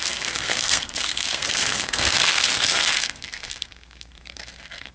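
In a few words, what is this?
burger wrapper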